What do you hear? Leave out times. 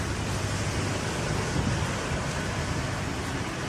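Steady rushing outdoor background noise.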